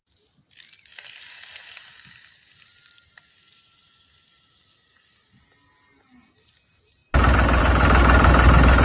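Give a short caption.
Engine sound, loud and steady with a deep rumble.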